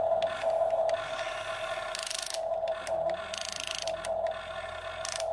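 Remote-control toy excavator's small electric motors and plastic gears whining in short spurts as the arm and bucket move.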